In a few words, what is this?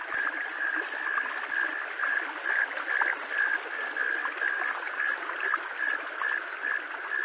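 insects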